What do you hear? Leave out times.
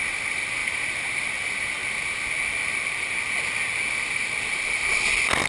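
Steady rush of pumped water pouring over an artificial sheet-wave ride.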